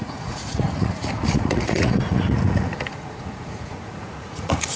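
Handling noise on a wooden pier: irregular light knocks and clicks, the loudest about one and a half seconds in, over a low rumble.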